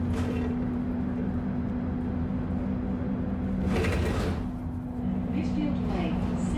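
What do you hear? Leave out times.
Go-Ahead London single-deck bus SE214 running.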